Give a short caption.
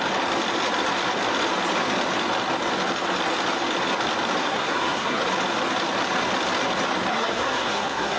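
SXA55 CNC bevelling machine's milling cutter cutting a bevel along the edge of a steel H-beam: a loud, steady machining noise with a constant hum running through it.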